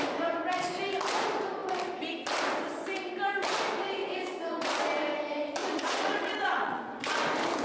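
A group of children clapping their hands together about once a second, with their voices singing or chanting held pitched notes between the claps, as a rhythm exercise.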